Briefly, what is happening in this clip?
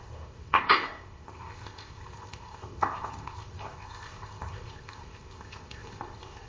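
A whisk stirring thick gram-flour batter in a glass bowl, with soft wet sloshing and light ticks of the whisk against the glass.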